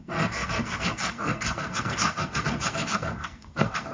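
A coin scraping the coating off a lottery scratch-off ticket in quick back-and-forth strokes, several a second, starting about a quarter second in with a short pause near the end.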